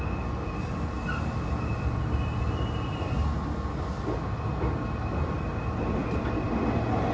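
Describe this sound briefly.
Meitetsu electric train running on its line, heard from inside its cab: a steady rumble of wheels on rail and running gear, with thin high squeals of the wheels coming and going.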